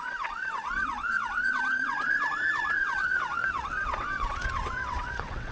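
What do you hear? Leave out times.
Emergency vehicle sirens sounding two tones at once.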